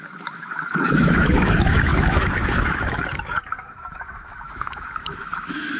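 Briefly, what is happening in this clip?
Scuba diver breathing through a regulator.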